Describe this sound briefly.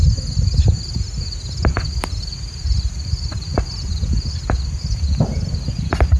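Wind and handling noise on a phone's microphone, with scattered knocks and taps, over a steady pulsing chorus of insects.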